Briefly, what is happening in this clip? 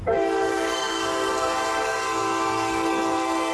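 Diesel freight locomotive's air horn sounding for the crossing.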